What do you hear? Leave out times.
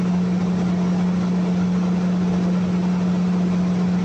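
Cummins QST30 V12 diesel engine of a generator set running steadily at its rated speed of about 1800 rpm, a loud, constant drone that does not change.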